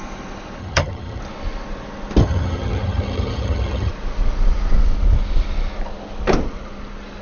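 Cab seat of a Daihatsu Hijet being lowered and latched back down over the under-seat engine bay: a few sharp clicks and a solid clunk about two seconds in, then low rumbling handling noise.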